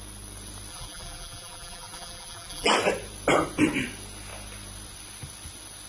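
Someone coughing three times in quick succession, about halfway through, over a faint steady electrical hum.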